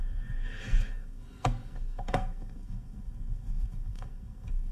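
Small screwdriver and hands working on a graphics card as its cooler screws are tightened: a brief scrape, then scattered light clicks of the tool and screws against the card, two of them sharper about one and a half and two and a half seconds in.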